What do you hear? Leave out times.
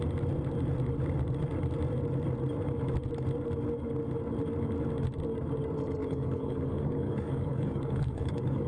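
Steady, loud wind rumble and tyre noise on a bicycle-mounted action camera's microphone while riding along asphalt.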